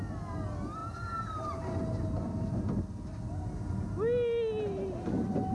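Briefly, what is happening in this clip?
Small powered kids' roller coaster train running along its track, a steady low rumble with wind on the microphone. Riders let out a few gliding whoops and cries over it.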